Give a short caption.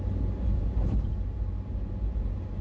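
Road noise inside a car cruising along a highway: a steady low rumble of tyres and engine.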